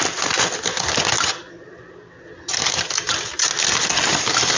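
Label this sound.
aluminium foil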